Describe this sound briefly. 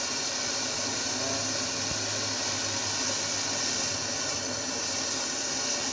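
Handheld butane canister torch burning with a steady hiss, its flame heating a copper tube joint toward red heat for soldering.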